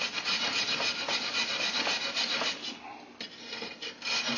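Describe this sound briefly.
Hand hacksaw cutting a groove into soft firebrick, rapid back-and-forth rasping strokes.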